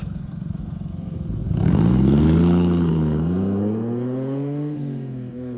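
Honda Acty mini truck with a Wirus Win aftermarket exhaust idling, then pulling away hard about two seconds in. The engine note climbs and dips twice as it goes up through the gears, loudest just after the start, then fades as the truck drives off.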